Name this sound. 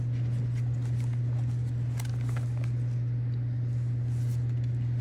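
hum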